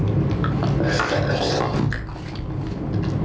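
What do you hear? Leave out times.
Close-up chewing and mouth sounds of someone eating pork trotter pickle by hand: irregular wet smacks and crunchy clicks, over a steady low hum.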